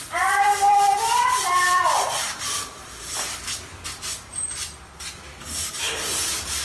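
Hand-held sanding block rubbed in repeated short strokes along the edge of a wooden floorboard, a dry scratchy rasp. A high-pitched voice is heard briefly about half a second in.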